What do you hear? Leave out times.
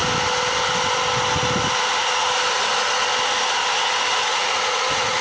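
Electric hand drill running steadily with a grinding bit, grinding inside the port of an air-cooled motorcycle cylinder, a constant motor whine with uneven low rumbles as the bit bears on the metal.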